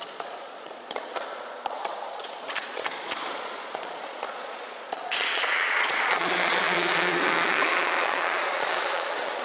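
Plastic sport stacking cups rapidly stacked up and down on a mat during a doubles cycle, a quick run of light clicks and taps. About halfway through, a louder steady rushing noise joins in for a few seconds, then fades.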